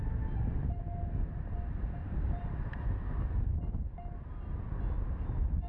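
Airflow buffeting a paraglider pilot's camera microphone in flight, a loud steady rush. Short steady beeps come and go at intervals, typical of a variometer signalling lift.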